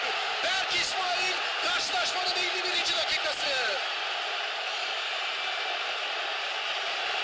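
Football stadium crowd cheering a goal: a dense mass of voices with individual shouts standing out, easing slightly about halfway through.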